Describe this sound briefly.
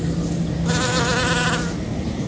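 Honeybees buzzing in flight close by.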